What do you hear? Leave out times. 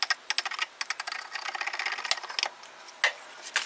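Axe paring down a green birch stick held upright on a wooden chopping block: quick runs of sharp chopping strokes on the wood.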